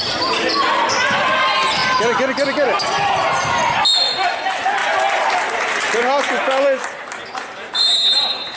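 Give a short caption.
Basketball game sound in an echoing gymnasium: many voices from players and crowd, with a basketball bouncing on the hardwood floor.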